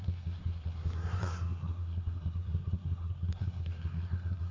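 Ducati Monster 620's air-cooled L-twin engine running at low revs with a steady, even low pulse as the bike rolls slowly over gravel. A short hiss comes about one and a half seconds in, and faint clicks come a couple of seconds later.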